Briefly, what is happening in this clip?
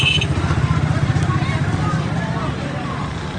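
Road traffic.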